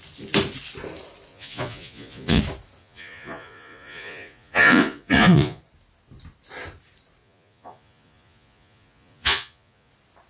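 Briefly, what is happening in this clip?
Sharp plastic clicks and faint scraping as the lower plastic cover of a Samsung Galaxy A-series phone is pried off.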